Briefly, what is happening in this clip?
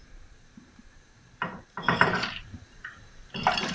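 Frozen peas, broccoli and cauliflower florets tipped from a bowl into a saucepan of water: splashing and the clatter of the frozen pieces, in four short bursts.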